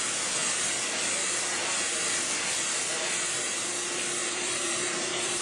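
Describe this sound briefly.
Kase Equipment nine-colour dry offset cup and pail printer running: a loud, steady mechanical din with a strong hiss.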